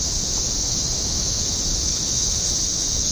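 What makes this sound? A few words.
bird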